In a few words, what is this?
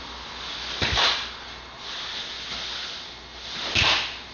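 karate movement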